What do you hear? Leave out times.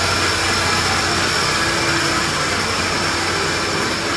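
Steady background hum and hiss with a few faint constant tones, unchanging throughout: room tone with no distinct event.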